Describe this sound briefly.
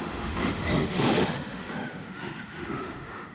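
RC monster truck with a brushless motor being driven across gravel: the motor whines in rising and falling glides under the throttle, over the rush of the tyres on the gravel.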